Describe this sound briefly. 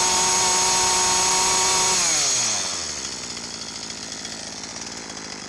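Jonsered 2040 Turbo two-stroke chainsaw running at high revs.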